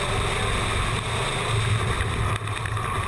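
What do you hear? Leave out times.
Race car engine running hard at speed on a short oval track, heard from onboard the car. It is loud and continuous, with small swells as the car goes through the turns.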